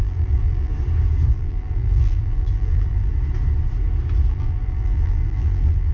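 Uijeongbu light rail car running steadily between stations, heard on board: a constant low rumble with a faint, thin steady whine above it.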